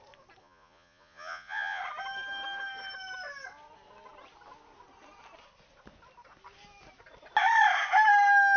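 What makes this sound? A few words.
rooster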